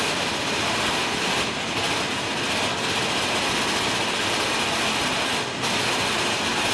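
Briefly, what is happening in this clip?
Big Thunder Mountain Railroad mine-train roller coaster running along its track: a steady rattle and rush of the cars and wheels on the rails.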